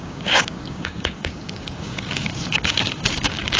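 A spoon stirring dry flour in a metal camping pot, scraping and rustling, then three sharp taps in quick succession about a second in, the spoon knocking against the pot.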